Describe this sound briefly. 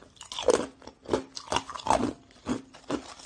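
Hard chunks of frozen ice crunched and chewed between the teeth.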